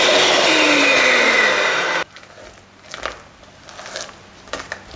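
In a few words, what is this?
hand mixer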